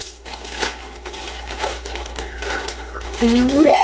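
Plastic packaging crinkling and rustling as a courier pouch and its inner wrap are pulled open by hand, in irregular bursts. Near the end a woman's voice rises in pitch.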